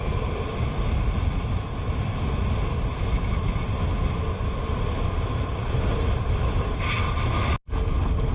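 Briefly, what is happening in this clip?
Motorcycle riding at road speed: wind buffeting the helmet-mounted microphone in a heavy low rumble, with the engine running steadily underneath.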